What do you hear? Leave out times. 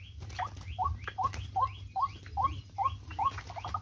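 White-breasted waterhen calling.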